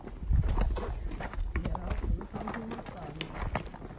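Footsteps on a loose, stony trail with wooden walking sticks knocking against the rocks: irregular sharp clicks and clacks.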